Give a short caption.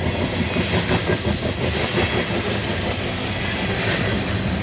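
Loaded CSX coal hopper cars rolling by, their wheels clicking steadily over the rail joints in a continuous clickety-clack.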